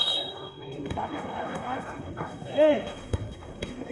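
A referee's whistle gives one short, shrill blast right at the start, then players' voices call out on the court, with one loud shout about three seconds in and a basketball bouncing a few times.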